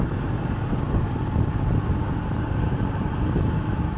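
Steady low rumble of road noise from a moving vehicle in traffic.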